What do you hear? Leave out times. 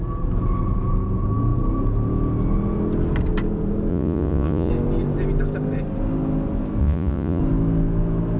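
Porsche Cayenne Turbo's twin-turbo V8 heard from inside the cabin, driven hard on a track: it revs up, drops back with each gear change or lift, and climbs again, over and over.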